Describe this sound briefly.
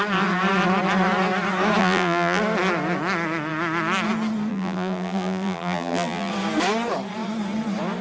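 125cc two-stroke motocross bikes at racing revs, engine pitch wavering rapidly as riders work the throttle.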